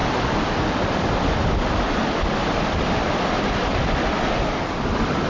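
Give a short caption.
Steady rush of flowing water.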